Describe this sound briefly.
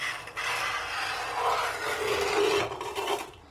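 A knife blade scraping old silicone sealant out of the joint between a steel bathtub and the wall tiles: a loud rasping in a few short strokes.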